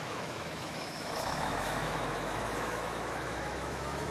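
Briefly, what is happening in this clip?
Diesel engines of heavy container trucks running as they roll through a toll lane at close range, a steady low engine drum under road and engine noise.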